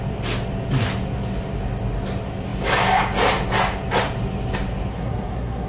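Someone handling things at a kitchen counter: a couple of light knocks, then a quick run of four or five scraping, rubbing strokes about halfway through, over a faint steady hum.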